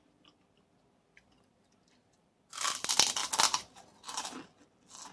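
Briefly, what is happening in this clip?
A person bites into crunchy food and chews it with loud crunches.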